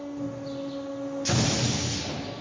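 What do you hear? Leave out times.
Automatic silage bagging machine working through a packing cycle.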